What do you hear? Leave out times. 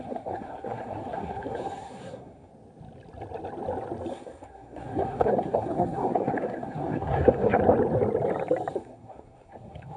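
Scuba diver breathing through a regulator underwater.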